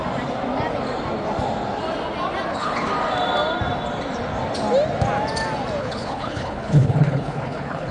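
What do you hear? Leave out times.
Basketball game on a hard court: the ball bouncing.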